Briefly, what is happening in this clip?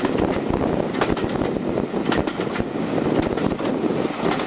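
Diesel-hauled passenger train running, heard from an open carriage window: a steady rush of wind and wheels on the rails, with faint rattles and knocks throughout.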